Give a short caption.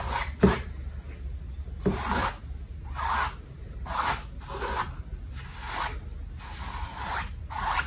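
Large blending brush rubbing acrylic paint over a canvas in circular strokes.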